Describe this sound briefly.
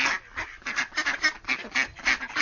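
A flock of ducks quacking, many rapid calls overlapping with no pause.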